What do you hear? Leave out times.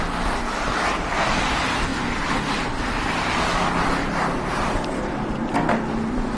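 Cloth wiping chalk off a blackboard: a rubbing swish that swells and fades with each broad stroke.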